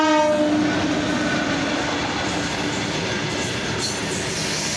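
A train passes at speed. Its horn, already sounding, drops slightly in pitch and fades within the first second or two, leaving the steady noise of the train running by.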